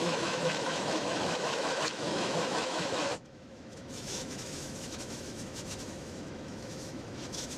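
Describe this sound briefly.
Hand-held immersion blender running in a stainless steel pot, puréeing blackcurrants with sugar.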